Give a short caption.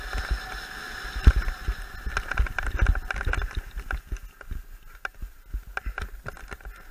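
Mountain bike ridden fast downhill on a bumpy dirt singletrack.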